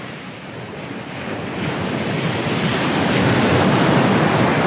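Sea surf washing, a steady rush of noise that swells gradually to its loudest near the end.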